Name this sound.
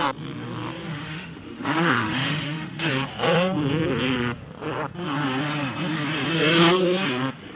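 dirt bike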